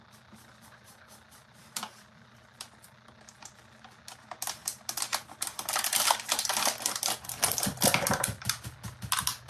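Rapid, irregular clicking and scratching from hand work at a craft bench. It is sparse at first, then dense and loud from about four and a half seconds in until near the end.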